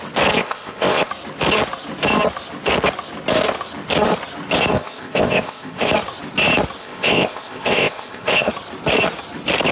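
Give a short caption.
High-speed open-cam paper cup making machine running.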